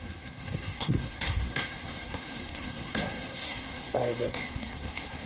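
Metal spatula knocking and scraping against a cooking pan as a potato, pointed gourd and soya chunk curry is stirred, with several sharp clinks over a steady sizzle from the simmering gravy.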